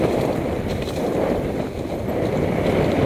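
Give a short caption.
Mountain bike riding down a dry dirt singletrack strewn with leaves.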